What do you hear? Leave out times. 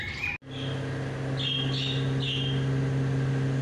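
Dense, rapid chirping and chattering of many small caged parrots.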